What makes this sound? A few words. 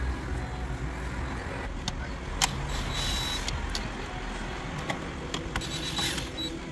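cordless drill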